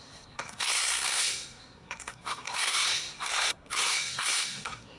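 Cordless impact driver hammering in the bolts of a water pump pulley on a small-block Chevy 350: one burst of about a second, then several shorter bursts as the bolts are run down tight.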